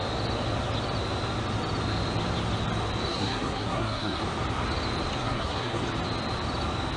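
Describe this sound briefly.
Outdoor background of a steady low hum.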